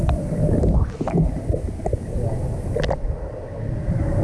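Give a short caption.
Pool water heard through a GoPro moving at and under the waterline.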